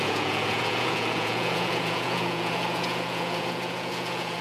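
International 5088 tractor's turbocharged six-cylinder diesel running steadily under load, powering a New Holland FP230 pull-type forage harvester that is chopping soybean straw and blowing it into a forage wagon. The engine's steady drone sits under a dense rushing noise from the chopper, and the whole gets gradually quieter.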